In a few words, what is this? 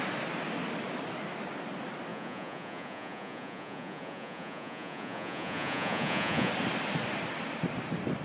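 surf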